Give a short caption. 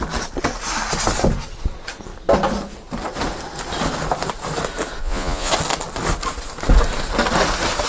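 Thin plastic packaging sheet crinkling and rustling in irregular handfuls as it is pulled off a boxed boombox.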